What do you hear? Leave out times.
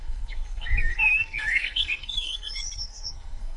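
Several small birds chirping and whistling in quick, warbling phrases that come in clusters, over a steady low rumble.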